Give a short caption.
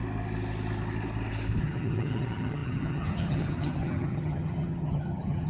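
Doosan mini excavator's diesel engine running steadily under load as the hydraulic boom digs and lifts a bucket of soil, with a few short knocks, hisses and scrapes from the arm and bucket working the ground.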